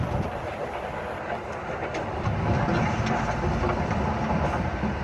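Excavator at work: its diesel engine runs with a steady low rumble, overlaid by irregular metallic clanks and knocks.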